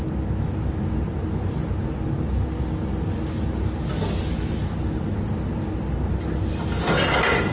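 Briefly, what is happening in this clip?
Food frying in a pan on a gas stove, a steady noise over a low hum.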